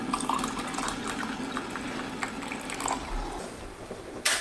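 Water being poured from a pitcher into a tall tumbler, filling steadily for about three seconds. A short, loud noise follows about four and a half seconds in.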